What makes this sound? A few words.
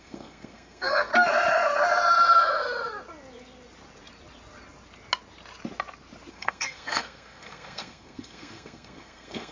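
rooster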